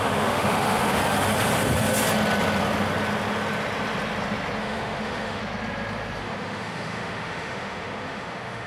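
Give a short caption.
Scania R400 hooklift truck's diesel engine and tyres as it drives past on the road.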